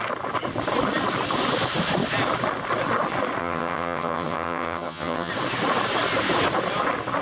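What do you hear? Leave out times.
Wind buffeting the camera microphone in gusts, over the steady wash of breaking surf.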